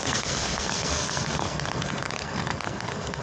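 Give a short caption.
Rain pattering on a surface close to the microphone: a steady, dense crackle of small drop hits.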